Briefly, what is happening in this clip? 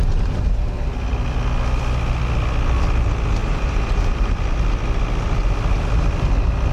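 Car driving on a road, heard from inside the cabin: a steady low rumble of engine and road noise.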